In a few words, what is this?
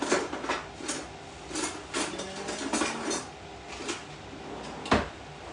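dishes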